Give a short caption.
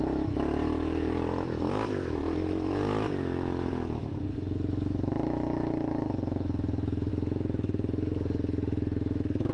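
A small engine running steadily, its pitch wavering now and then.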